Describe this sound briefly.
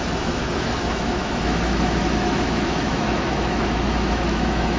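Commercial kitchen noise: gas burners and pots of broth boiling with a steady rushing hum, broken by a few sharp clinks of a metal ladle against the pots and earthenware bowls as soup is stirred and ladled.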